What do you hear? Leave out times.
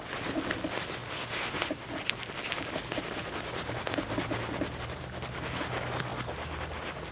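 Tissue paper rustling and rubbing against a two-week-old kitten as its belly is stroked to make it pee after feeding, with the kitten's small cries now and then.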